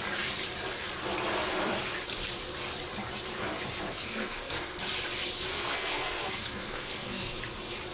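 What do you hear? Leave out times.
Water running steadily into a bathtub and splashing onto a wet pug and the tub floor while the dog is rinsed.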